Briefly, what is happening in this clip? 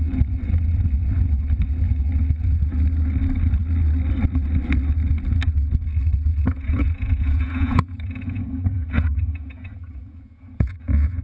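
Heavy low rumble of wind buffeting and tire noise on a camera mounted by a mountain bike's rear knobby tire as it rolls along a dirt track, with scattered clicks and rattles.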